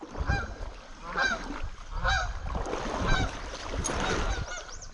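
Goose honking over and over, about one call a second, over a low rumbling noise.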